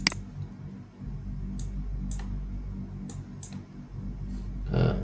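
About six sharp, isolated clicks from work at a computer, spaced irregularly, the loudest about three-quarters of half a second in, over a steady low hum. A brief soft low noise comes just past halfway.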